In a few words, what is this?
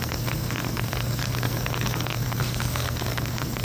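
ambient noise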